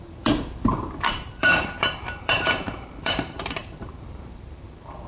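Torque wrench and its socket clicking and clinking on wheel lug nuts as they are tightened to 27 foot-pounds: a run of about ten sharp metallic clicks over some three seconds, then quiet. The wrench's click signals that each nut has reached the set torque.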